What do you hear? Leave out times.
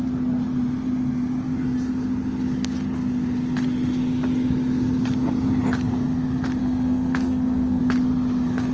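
A machine running with a steady, unchanging hum, and scattered sharp clicks over it.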